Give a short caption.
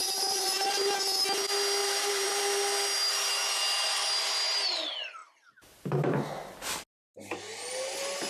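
Cordless trim router running steadily as it cuts a rebate in plywood.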